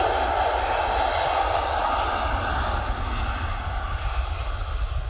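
Airbus A330-300's Rolls-Royce Trent 700 turbofans at takeoff power during the takeoff roll, a loud roar with a deep rumble. It is loudest as the airliner passes close by and fades in the second half as it moves away down the runway.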